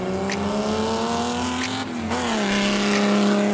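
A car's engine accelerating hard, its pitch rising for about two and a half seconds. It dips briefly at a gear change, then holds steady and falls slightly as the car passes. A hiss of tyres throwing water off the wet track is heaviest near the end.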